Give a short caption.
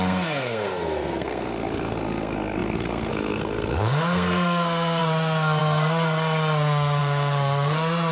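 Chainsaw running at high revs while cutting a log lengthwise along the grain, its pitch wavering as the chain loads and unloads in the wood.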